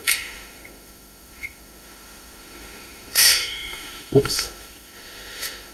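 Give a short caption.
Scattered clicks, taps and rustles of hands and tools working a plastic wheel-arch flare back onto a car's front wheel arch with glue.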